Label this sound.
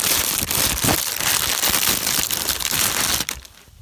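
plastic bag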